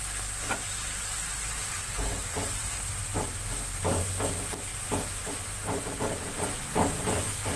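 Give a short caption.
Onions, tomatoes and spices sizzling in oil in a non-stick kadai while a spatula stirs and scrapes them, the curry's masala base frying.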